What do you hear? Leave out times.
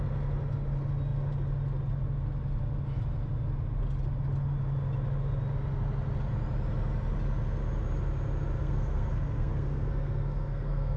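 Peterbilt 379's Caterpillar diesel engine drones steadily inside the cab while the truck drives at road speed.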